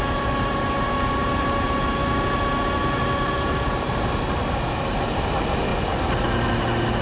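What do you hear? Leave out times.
Kawasaki Z900's inline-four engine running under way, a steady stack of engine tones.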